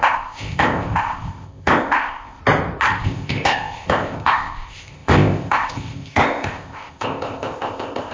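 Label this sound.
ping pong ball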